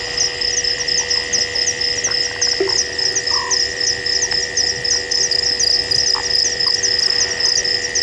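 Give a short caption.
Night chorus of frogs and insects at a waterhole: a fast, high-pitched pulsing trill and a steady high drone.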